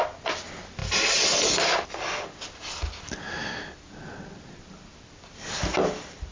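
Handling noise: several soft rubbing and scraping sounds with quiet gaps between, the last a short, sharper one near the end.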